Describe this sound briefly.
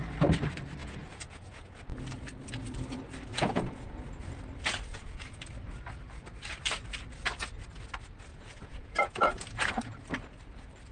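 A small hand brush sweeping bits of bone and food scraps across a floor: scattered light clicks and knocks over a steady low background.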